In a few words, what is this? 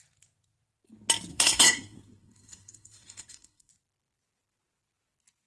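rocks in jar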